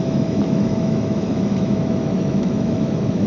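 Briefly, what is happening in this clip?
Steady cabin noise of a jet airliner in flight, heard from a window seat.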